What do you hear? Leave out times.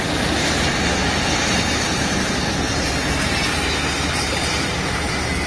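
The PBS Velká Bíteš TJ-100 turbojet of a Super Salto jet sailplane running in flight overhead: a steady rushing whine whose pitch drifts slowly up and down.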